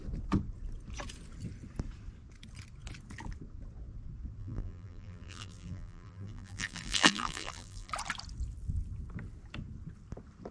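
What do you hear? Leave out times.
Water lapping and sloshing against a fishing kayak, with scattered knocks and clicks from gear on board.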